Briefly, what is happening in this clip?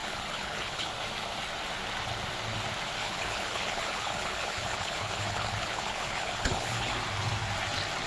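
Chopped snake gourd and potato frying in a steel kadai, a steady sizzling hiss with no water added. About nine sharp metal clinks are scattered through it, from the lid coming off and a metal ladle knocking the pan as the vegetables are stirred.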